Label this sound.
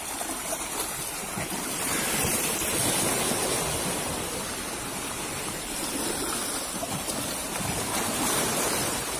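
sea waves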